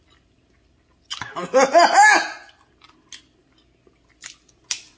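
A voice hums a wordless, savouring 'mmm' of a few rising-and-falling notes about a second in. Faint eating sounds follow: a few small clicks and one sharp click near the end.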